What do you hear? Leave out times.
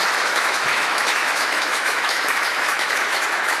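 Large seated audience applauding, a dense, steady clapping that holds its level throughout.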